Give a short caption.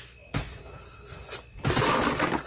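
Chopped onion pieces being dropped by hand into a slow cooker crock onto diced potatoes: a few light knocks.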